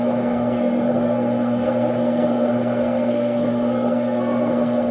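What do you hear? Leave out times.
Electric potter's wheel motor running at a steady speed: a constant, even hum.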